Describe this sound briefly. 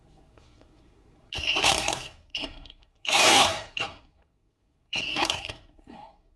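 Kobalt 24V Max brushless SDS-Plus rotary hammer in drill mode, reverse, turning a lug-nut socket on a 1/2-inch square adapter.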